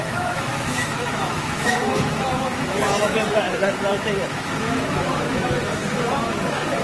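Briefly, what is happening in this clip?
Busy meat-cutting room: indistinct voices of several workers over a steady machinery hum.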